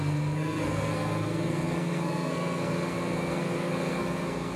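Motorboat engine running at a steady speed, a constant drone that fades out near the end.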